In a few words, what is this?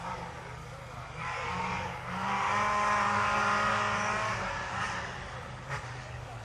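race car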